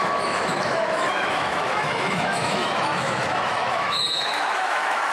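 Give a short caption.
Basketball being dribbled on a hardwood court in a gym, under steady chatter and calls from a packed crowd of spectators.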